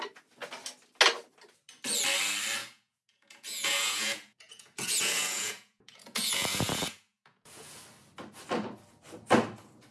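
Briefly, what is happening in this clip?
Woodworking shop sounds: sharp wooden knocks and rubbing as lumber is set down and slid on a worktable, and a hammer tapping mahogany plywood dovetail pieces together.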